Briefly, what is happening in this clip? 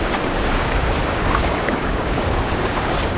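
Steady rushing outdoor ambience of wind and sea water over an exposed tidal flat, with a few faint ticks.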